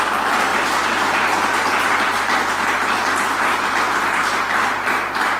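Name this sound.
applause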